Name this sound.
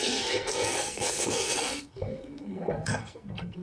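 slurping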